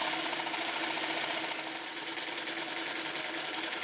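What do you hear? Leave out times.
Singer 316G sewing machine running steadily under power, needle bar stitching a decorative zigzag through fabric, with a couple of brief dips.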